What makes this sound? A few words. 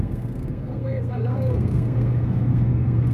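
boat engine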